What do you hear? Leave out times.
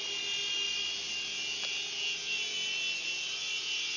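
Mini 3-channel RC helicopter with coaxial twin rotors in flight: its small electric motors and rotors make a steady high-pitched whine and buzz that swells and dips slightly as it is flown.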